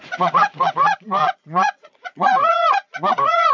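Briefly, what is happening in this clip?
Canada goose calls blown hard and fast by hunters: rapid clucks and honks.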